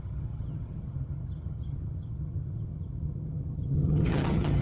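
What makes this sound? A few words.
rumble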